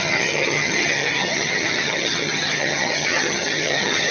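Small rocky stream flowing over low cascades: a steady, even rush of water.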